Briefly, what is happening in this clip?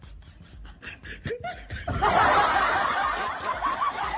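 A man snickering and chuckling in short pulses.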